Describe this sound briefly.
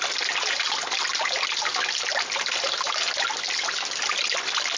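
Steady trickling and splashing of garden fish-pond water, a dense patter of small splashes and drips.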